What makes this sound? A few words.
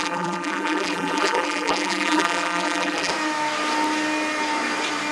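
electric motor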